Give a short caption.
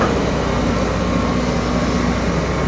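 Caterpillar 312D hydraulic excavator running steadily.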